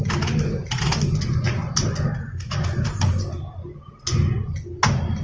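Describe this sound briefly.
Metal peeler scraping strips of skin off a pointed gourd (parwal): faint, irregular scratchy strokes.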